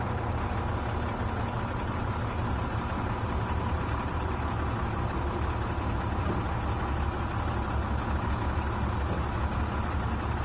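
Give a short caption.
International DT466E 7.6-litre six-cylinder diesel of a dump truck idling steadily.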